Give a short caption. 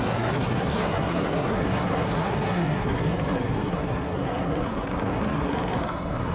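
KTM Duke motorcycle engine running steadily while riding along, with wind noise rushing over the microphone.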